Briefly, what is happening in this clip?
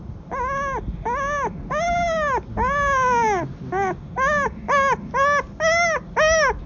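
Fifteen-day-old Labrador Retriever puppy whimpering.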